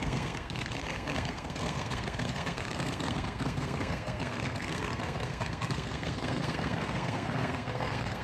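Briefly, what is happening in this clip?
Busy outdoor street-parade ambience: many voices talking together over a steady low rumble, with no single sound standing out.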